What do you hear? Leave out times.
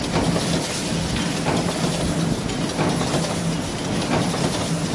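Mechanical punch presses stamping steel door hinge fittings: a continuous, rapid clatter of press strokes and die impacts over a steady machine hum.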